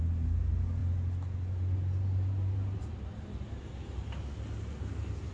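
Road traffic passing along a city street. A vehicle's low engine rumble is strongest for the first three seconds, then eases back into general traffic noise.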